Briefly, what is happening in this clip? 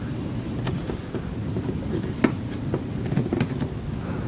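Plastic CD jewel cases being handled: scattered sharp clicks and taps as the cases are opened and set down.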